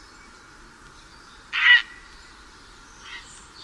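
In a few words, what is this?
heron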